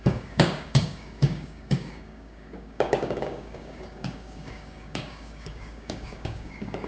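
A crawling baby's palms slapping a hard laminate floor: a run of sharp slaps about two a second, then scattered softer ones, with a longer scuffling burst about two and a half seconds in.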